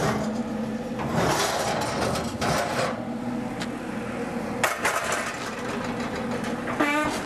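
Oven door opening and a cast iron pizza pan scraping out of the oven and being set down on the electric range's coil burner, a sharp clank about five seconds in, with clattering and a steady low hum throughout.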